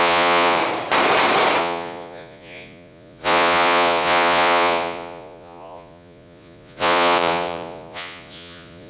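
Pistol shots fired during a USPSA stage at an indoor range: about six loud shots in short groups with pauses of a couple of seconds between them, each ringing on in the hall's echo.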